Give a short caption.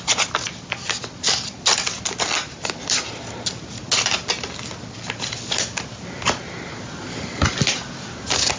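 Wrestling trading cards being handled and a card pack being opened: scattered small clicks and rustles of cards.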